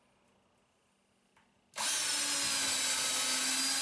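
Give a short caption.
A 20-volt cordless drill spins up and bores a pilot hole through the plastic flange of a roof vent fan into the camper roof.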